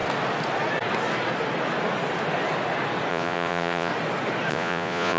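Ballpark crowd murmur with one sharp pop near the end, the 1-2 pitch into the catcher's mitt. The crowd then begins to cheer a strikeout.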